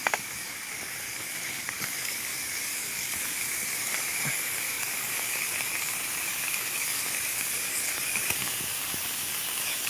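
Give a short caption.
Irrigation micro-sprinklers spraying water in a steady hiss that grows gradually louder.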